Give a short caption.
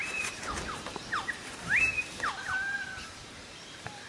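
Birds calling with short, repeated whistled glides throughout.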